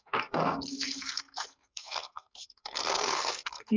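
Thin paper sheet crinkling and rustling as it is lifted and handled, in several irregular bursts with a sharp crackle about half a second in; the longest burst comes near the end.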